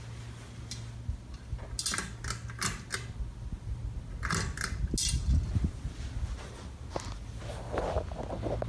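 Hunter Vista ceiling fan with an AirMax motor running with a low, steady hum. Several sharp clicks and rustles from handling come between about one and a half and five seconds in, with a few more near the end.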